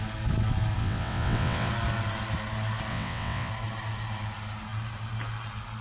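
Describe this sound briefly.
JOYANCE JT6L-606 6-litre crop-spraying multirotor drone taking off.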